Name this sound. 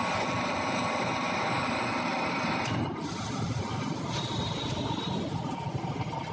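welding machine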